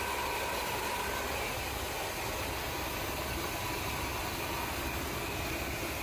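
454 V8 engine idling steadily at about 750 to 800 RPM, heard from the cab, just after its carburetor idle screw was turned down.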